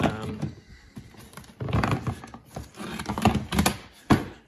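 Household and shop items being handled and shifted in a storage cabinet: irregular clattering and rustling, with two sharp knocks near the end.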